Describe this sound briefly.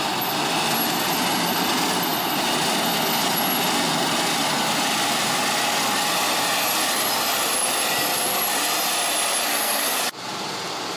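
Sterling Acterra garbage truck's diesel engine running.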